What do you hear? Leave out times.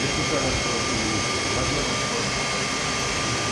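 Steady rushing jet-engine noise played inside a Tu-22M3 flight-simulator cockpit, even in level throughout, with a couple of faint steady whining tones in it.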